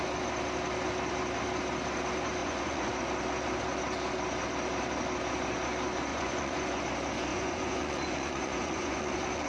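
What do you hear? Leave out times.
Doosan wheel loader's diesel engine idling steadily.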